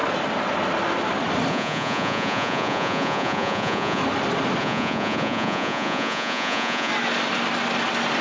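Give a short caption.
Ferry's engine running steadily, a continuous rumble and wash of noise.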